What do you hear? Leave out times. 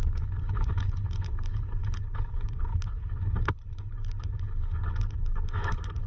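Wind buffeting the microphone of a camera mounted at the top of a small sailboat's mast.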